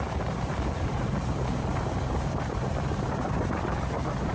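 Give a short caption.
Motorized outrigger boat's engine running with a steady low drone, under wind and rushing water.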